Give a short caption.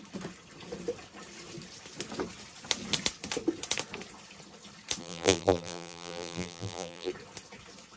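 Handling noises around a wood-fire hearth.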